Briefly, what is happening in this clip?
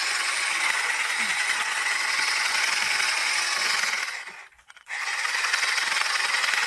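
GeoTech Olive Picker 400 EVO battery-powered olive harvester running, its red combs beating back and forth in a rapid, steady mechanical clatter.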